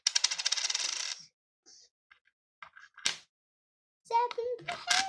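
A tossed coin lands on a hard surface and rattles as it spins down to rest, a fast run of clicks lasting about a second. A single sharp click follows about two and a half seconds in.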